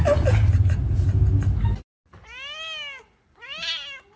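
For the first two seconds a low steady hum runs under faint voices, then cuts off. After that a white cat meows twice, each meow rising and then falling in pitch, the second a little shorter and louder.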